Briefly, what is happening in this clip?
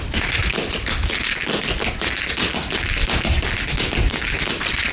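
Several tap dancers' tap shoes striking the floor together in a fast routine.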